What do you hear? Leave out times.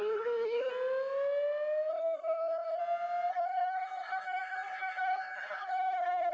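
Sterling M-10 electromechanical outdoor warning siren sounding a short attack signal.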